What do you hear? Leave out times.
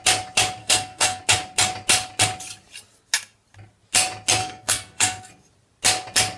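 A mallet striking annealed 22-gauge stainless steel sheet over a steel forging stake, hammering the edge over.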